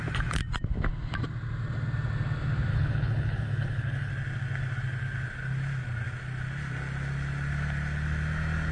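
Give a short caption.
Yamaha Y15ZR motorcycle's single-cylinder engine running under way, its pitch stepping up and down several times with throttle and gear changes.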